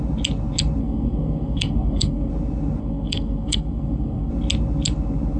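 A single Chosfox x Kailh Arctic Fox clicky switch with keycap pressed and released four times. Each stroke gives a pair of sharp clicks, one going down and one coming back up, about a third of a second apart. A steady low hum runs underneath.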